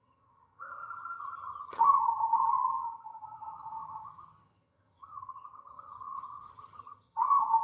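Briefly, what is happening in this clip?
Zebra dove (perkutut) cooing: rapid rolling strings of short coos in three phrases separated by brief pauses.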